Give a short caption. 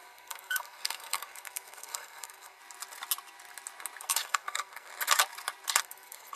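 Plastic housing parts, a battery and small screws of an LED solar spotlight being handled and fitted back together by hand: scattered clicks, taps and clatter.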